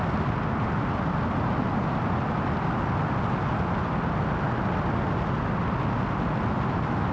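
Ultralight aircraft's engine and propeller droning steadily in cruising flight, mixed with wind rushing over a camera mounted outside on the wing strut.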